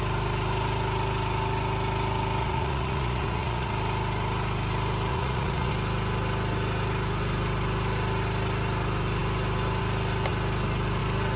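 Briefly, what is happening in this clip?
Small gas engine of a trailer-mounted hydraulic log splitter running steadily, with a few brief knocks of wood being split and handled.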